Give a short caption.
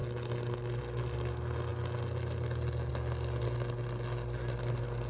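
Power line arcing at the top of a storm-damaged utility pole: a steady low electrical buzz with constant crackling.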